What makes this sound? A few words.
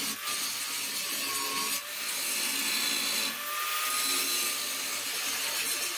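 power tool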